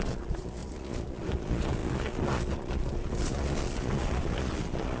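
Wind buffeting the microphone in a steady low rumble, with a faint steady hum underneath.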